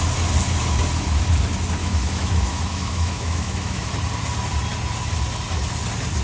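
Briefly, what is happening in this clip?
Low, throbbing engine drone of a box truck and a car driving away up a wet mountain road, slowly fading.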